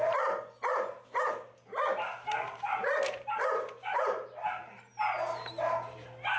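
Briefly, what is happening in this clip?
Shelter dogs in their kennels barking and yipping over one another without a break, with some drawn-out howls among the barks and a steady low hum underneath.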